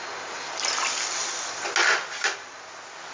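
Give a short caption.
Metal slotted spoon clinking and scraping against the side of a metal pot in irregular bursts of sharp knocks while stirring a thick simmering tamarind-coconut gravy.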